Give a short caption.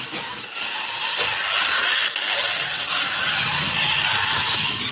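Scalextric slot car running on the plastic track.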